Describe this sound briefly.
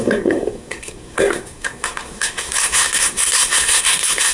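Hard plastic toy kitchen pieces being handled: scattered clicks, taps and rattles, short scraping bursts and a few sharper knocks.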